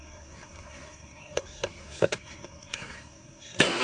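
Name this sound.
blender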